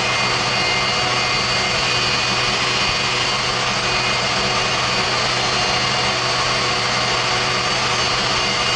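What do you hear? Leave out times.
Westinghouse J34 turbojet running steadily at part throttle on a moving pontoon boat. It makes an even rush of exhaust noise with a steady high whine over it.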